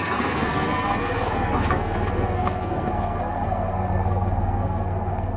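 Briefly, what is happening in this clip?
Pickup truck carrying a heavy truck camper driving slowly over a gravel road.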